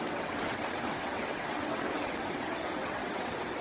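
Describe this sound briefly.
Muddy floodwater rushing across a dirt road: a steady, even rush of flowing water.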